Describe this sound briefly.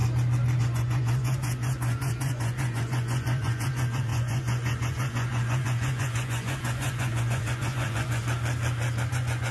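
Pulling tractor's engine idling with a steady deep drone.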